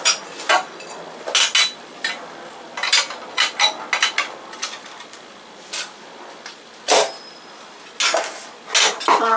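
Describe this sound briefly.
Metal rail sections of a garage door opener clanking and clicking as they are handled, slid together and locked in place.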